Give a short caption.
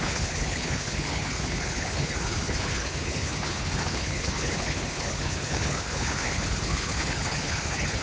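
Steady, even rushing hiss of a busy urban square, with no distinct events standing out.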